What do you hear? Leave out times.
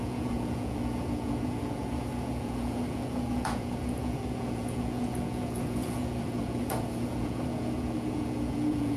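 Panasonic top-load washing machine in its spin cycle.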